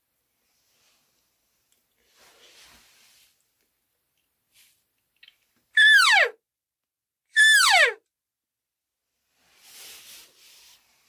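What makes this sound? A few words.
elk call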